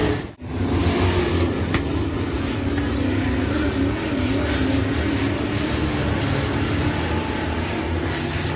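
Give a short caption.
Super Trucks racing on a dirt oval: several engines running hard, their pitch rising and falling as the trucks lap.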